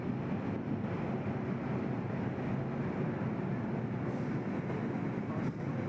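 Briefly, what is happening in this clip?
Steady drone of a boat under way, engine and rushing water.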